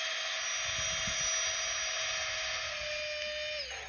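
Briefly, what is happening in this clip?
Small battery-powered air pump inflating a packraft.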